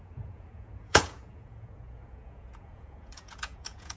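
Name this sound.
air rifle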